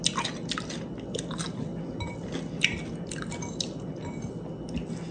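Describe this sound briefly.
A person chewing a mouthful of food close to the microphone, with many soft, irregular mouth clicks and wet smacks.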